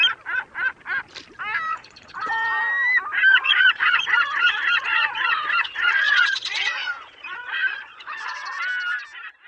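A flock of birds calling. Single calls come about three a second at first, then many overlap in a dense chorus, which thins out and fades near the end.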